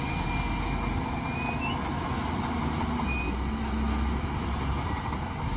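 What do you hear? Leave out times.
Wheel loader's diesel engine running steadily under load as it works rock fill at the water's edge.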